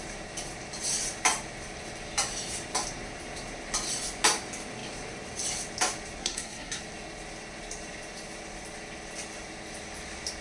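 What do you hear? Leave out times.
Metal pots and utensils clinking and scraping as food is handled in a pot, about a dozen sharp clinks over a steady hum.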